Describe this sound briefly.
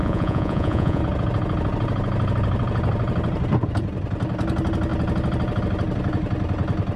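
Outrigger fishing boat's engine.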